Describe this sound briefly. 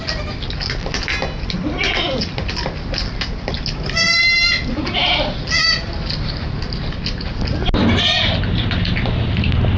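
A farm animal bleating.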